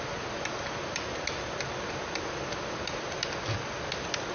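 Spring-loaded plastic tip of an active stylus tapping on a tablet's glass touchscreen during handwriting: about a dozen sharp, irregularly spaced ticks over a faint steady hum.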